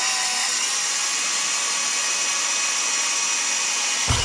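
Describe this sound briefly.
Cordless drill spinning up with a rising whine.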